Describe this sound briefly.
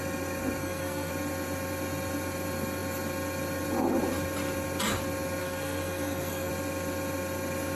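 Steady electrical mains hum with a buzzy edge.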